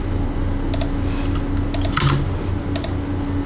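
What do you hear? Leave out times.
Computer mouse clicking while copying records and switching browser tabs.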